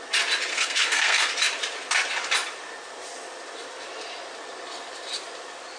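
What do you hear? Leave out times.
Handling noise from hands working on a crocheted yarn bag and its materials: faint scattered clicks and rustling.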